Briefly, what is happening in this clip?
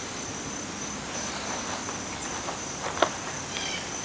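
High-pitched insect chirping in a steady, even pulse, with scattered faint clicks.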